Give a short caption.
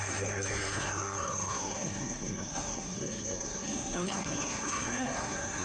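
Cats meowing while waiting for food.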